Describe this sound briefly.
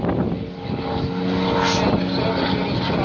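Single-engine piston propeller aircraft flying a display pass.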